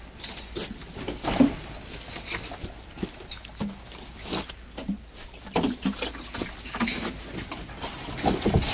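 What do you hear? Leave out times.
Vervet monkeys scrambling about in play: an irregular patter of light knocks, taps and rustles.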